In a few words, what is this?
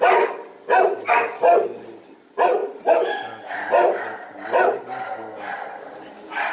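dog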